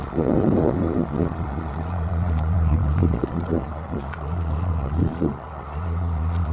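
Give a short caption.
A motor vehicle engine running at a steady idle, a low even hum.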